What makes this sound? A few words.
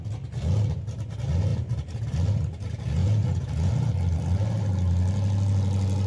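car engine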